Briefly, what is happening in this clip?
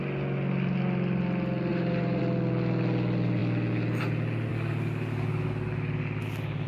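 Single-engine light propeller aircraft flying overhead.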